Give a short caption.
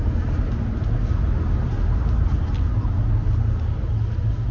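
Outdoor city street ambience: a steady low rumble.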